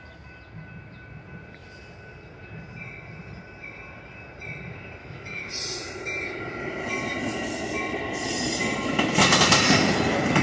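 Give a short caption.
Grade-crossing warning bells ringing steadily while a Metra commuter train approaches, the rail noise swelling.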